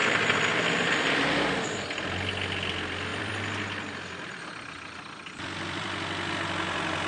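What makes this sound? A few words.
pickup truck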